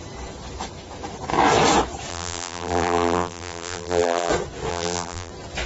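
Zipper of a small hard-shell carry case being pulled open around its edge in four short rasping pulls, the third the loudest.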